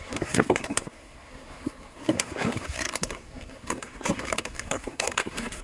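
Irregular clatter and knocks in a small boat as duck decoys and their cords are handled and set out on the water, coming in short clusters about every second or so.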